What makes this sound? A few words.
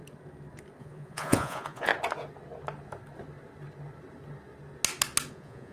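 eggshell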